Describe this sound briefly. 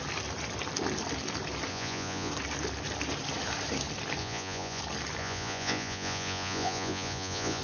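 Chicken pieces simmering in a gravy in a pot while a wooden spoon stirs them: a steady bubbling hiss.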